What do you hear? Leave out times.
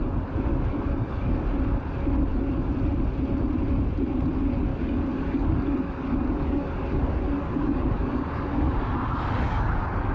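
A steady, loud engine drone mixed with rushing air noise, its pitch holding level.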